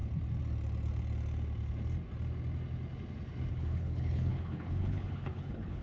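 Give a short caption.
Diesel tractor engines running steadily.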